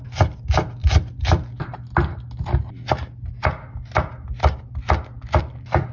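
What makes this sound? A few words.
knife chopping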